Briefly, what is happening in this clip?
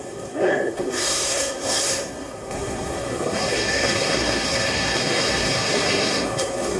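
Megaturn Smart 600M vertical turning centre cutting steel: a steady rubbing, scraping cutting noise with held whining tones.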